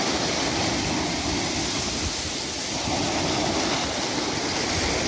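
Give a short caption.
Small sea waves breaking and washing up a sandy shore.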